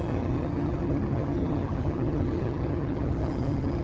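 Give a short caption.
Steady low rumble and rail noise inside an MTR metro car as the train gets under way, growing a little louder throughout.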